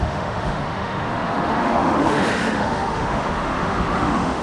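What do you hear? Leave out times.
Volvo FH tractor unit pulling away along a wet road, its engine running under a steady hiss of tyre spray.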